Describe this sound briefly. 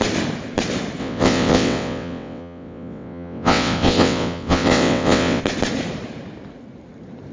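Fireworks going off.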